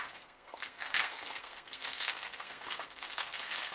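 Clear plastic shrink-wrap being torn and peeled off a Blu-ray case: crinkling, crackling plastic, with sharper rips near the start and about a second in.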